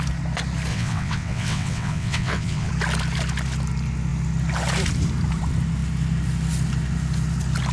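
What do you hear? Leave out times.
Hands sloshing and splashing in a shallow muddy puddle.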